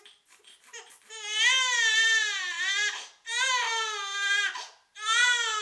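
Infant crying: a short whimper at the start, then three long cries of a couple of seconds each, their pitch wavering up and down.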